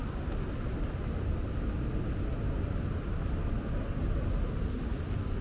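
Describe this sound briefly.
Steady rainy-night city ambience: an even hiss of rain over wet pavement above a constant low rumble, with no distinct events.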